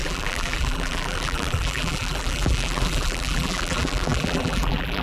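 Rain falling steadily, with many scattered drops ticking sharply.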